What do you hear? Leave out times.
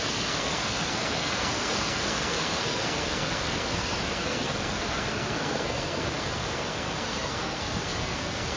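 Steady rushing noise, even and without pattern.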